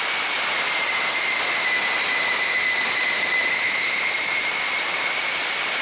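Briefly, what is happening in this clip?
Homemade turbojet engine with afterburner running steadily.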